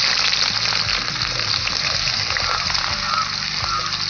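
Sliced onions sizzling steadily in hot oil with mustard seeds in an aluminium kadai, with small crackling ticks through the hiss. Near the end they are stirred with a wooden spatula.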